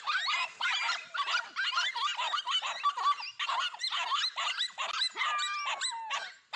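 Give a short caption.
A pack of dogs barking and yelping at a cornered monitor lizard, several dogs at once in a dense, overlapping din of high-pitched calls.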